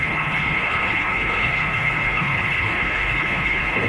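Conveyor belt and Sartorius metal detector running: a steady hum with a constant high whine.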